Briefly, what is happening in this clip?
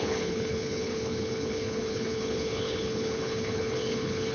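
A steady single-tone hum over a constant hiss, with a few faint brief sounds on top.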